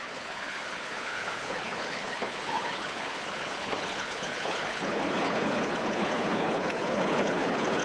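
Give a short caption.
Passenger train running behind a steam locomotive, heard from one of its coaches.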